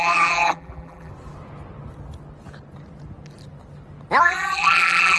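A cat giving two long, drawn-out meows. The first, held at a steady pitch, ends under a second in. The second starts after about four seconds with a quick rise in pitch, then holds.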